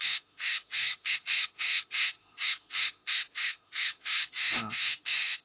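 Insect chirping in a fast, regular pulse, about four chirps a second, over a steady high whine.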